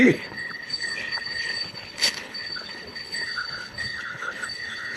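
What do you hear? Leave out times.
Small neck bells on walking cattle ringing steadily as the animals move, over the scuff of hooves on a dirt track.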